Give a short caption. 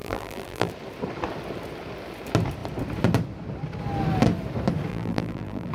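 Fireworks display: aerial shells going off in a run of sharp bangs over a low rumble.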